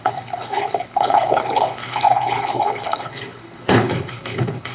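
Liquid poured from a plastic bottle into a mug, running unevenly for about three seconds. It is followed, a little over three and a half seconds in, by a sharp knock and a few lighter clicks.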